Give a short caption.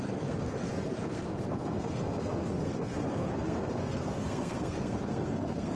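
Moving passenger train: a steady rumble of the carriage and wheels on the track, heard at the carriage window, with wind buffeting the microphone.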